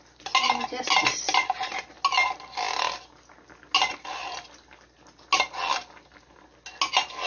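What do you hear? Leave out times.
Metal ladle and spoon scraping and clinking against a metal wok while stirring a cream sauce, in irregular bursts with short pauses between, each hard scrape giving a brief metallic ring.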